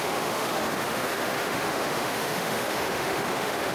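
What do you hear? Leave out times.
River rapids rushing over rocks, a steady, even roar of white water.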